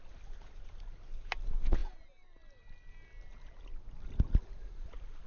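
Baitcasting reel cast: a click and a rod swish about one and a half seconds in, then the spool's thin whine falling in pitch as line pays out, and two clicks near the end. The cast ends in a backlash, or bird's nest, on the spool. A steady low wind rumble on the microphone lies under it all.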